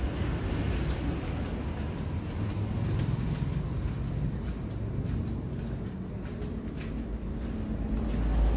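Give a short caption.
Road traffic.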